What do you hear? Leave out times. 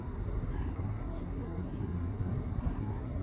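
Steady low rumble of road noise from a car driving on the highway. A few short, faint, high chirps, likely birds, come now and then.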